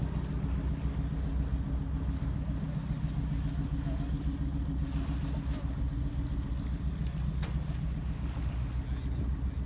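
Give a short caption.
An engine running steadily.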